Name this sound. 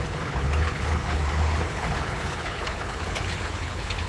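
dump truck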